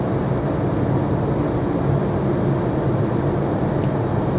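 Steady cabin noise inside the cockpit of an Eclipse 500 light jet in flight: a constant rush of airflow with an even hum from its twin Pratt & Whitney PW610F turbofan engines.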